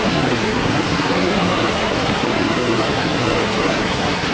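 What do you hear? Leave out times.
Heavy ocean surf from a hurricane swell, breaking and washing as a steady rush of noise with some wind on the microphone. The sound shifts abruptly a few times, where clips are cut together.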